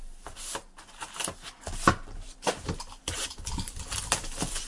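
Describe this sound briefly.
Handling noise from a shrink-wrapped cardboard trading-card box: irregular taps, knocks and crinkles of plastic wrap as gloved hands pick it up and turn it over.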